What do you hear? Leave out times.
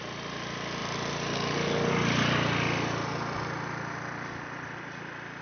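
A motor vehicle passing by.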